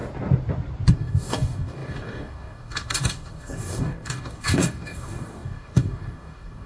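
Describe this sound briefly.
Scattered light metallic clicks and taps of a Noctua NH-U12S DX-3647 cooler's steel mounting bracket knocking against the LGA 3647 socket's threaded rods as it is fitted, not yet seating.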